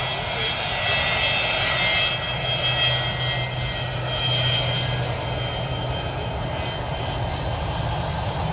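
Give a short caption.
Boeing 727's Pratt & Whitney JT8D turbofan engines running.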